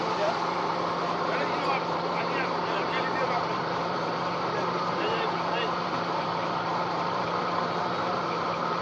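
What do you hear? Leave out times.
Small electric feed pellet mill running steadily under load while extruding feed pellets: a continuous machine drone with a strong low hum.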